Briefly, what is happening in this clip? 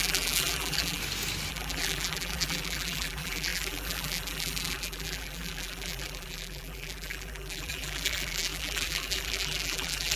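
Toy battery-powered Rail King freight cars rolling past on plastic track: a steady rattling hiss of many small plastic wheels, with many faint ticks over the rail joints.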